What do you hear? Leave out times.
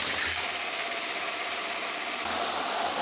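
Battery-powered LEGO City toy trains running on plastic track: a steady whirr of small electric motors with wheels rattling over the track joints, swelling as a train nears and dropping off abruptly several times.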